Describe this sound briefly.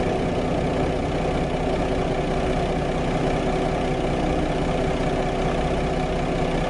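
2014 Mercedes-Benz C300's V6 idling steadily at about 620 rpm. The idle is a little rough, rougher than it should be after a timing-chain job, with a couple of misfires on cylinder five and bank two running rich.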